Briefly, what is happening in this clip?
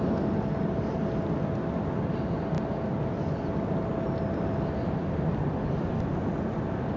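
Steady low rumble and hum of the Fred. Olsen cruise ship Borealis's engines and on-board machinery as she moves slowly along the quay, with a faint steady whine over the rumble.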